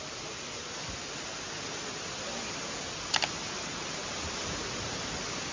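Steady rushing of river water and a waterfall, an even hiss, with a brief double click about three seconds in.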